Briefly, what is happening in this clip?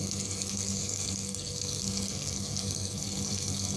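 Butter sizzling and bubbling as it melts in a hot non-stick frying pan.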